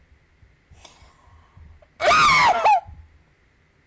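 A woman's loud, high-pitched squeal, under a second long, starting about two seconds in. Its pitch wavers and dips, then jumps up at the end, loud enough to overload the microphone. A faint breathy sound comes a second before it.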